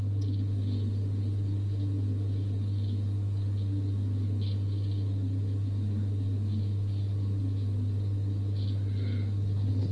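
Aquarium pump humming steadily, with faint bubbling and trickling of water over it.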